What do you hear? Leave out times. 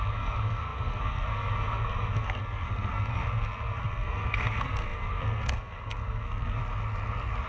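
Wind rushing over a handlebar-mounted camera's microphone on a road bike at racing speed, mixed with tyre and road noise, steady and loud.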